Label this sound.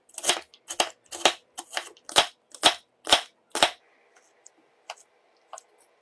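frying food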